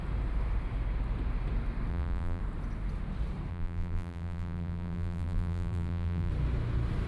Jilin Rd., Taipei City - on the Road
walking on the road, Environmental sounds, Traffic Sound, Walking towards the north direction